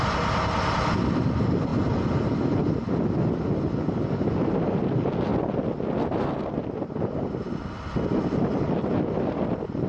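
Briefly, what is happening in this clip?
Vehicle engines idling steadily, with indistinct voices over them.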